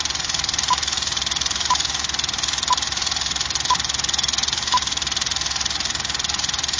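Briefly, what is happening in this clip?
Film projector running with a steady rapid clatter.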